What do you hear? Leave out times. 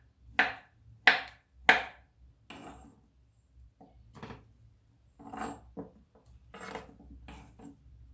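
Kitchen knife chopping soft fruit on a wooden chopping board: a run of about eight sharp, evenly spaced knocks.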